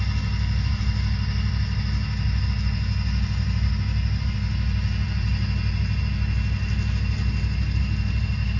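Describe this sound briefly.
Model-train sound decoders playing EMD SD40-2 diesel locomotive engines, pulling hard as a heavy coal train climbs a grade. A deep, steady rumble comes from an added subwoofer system, with a steady high whine over it.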